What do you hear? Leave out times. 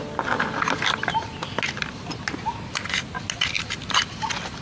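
Metal spoons scraping and clicking against mussel shells as the cooked meat is scooped out, in irregular sharp clicks.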